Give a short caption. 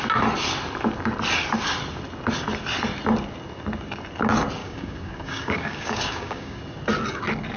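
A pan of drumstick and coconut curry makes a steady liquid hiss on the stove.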